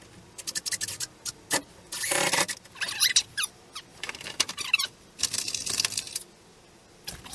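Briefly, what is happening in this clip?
Irregular knocks and clatter with short squeaks from wood pieces and tools being handled during hands-on repair work.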